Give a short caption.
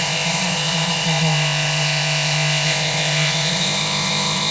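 Gas chainsaw idling with a rapid low patter.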